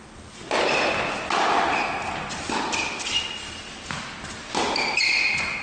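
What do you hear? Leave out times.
Tennis rally on an indoor hard court.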